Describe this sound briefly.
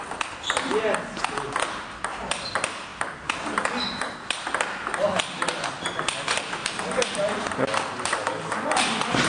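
A table tennis rally against a return board: quick, continuous clicks of the celluloid ball off the rubber bat.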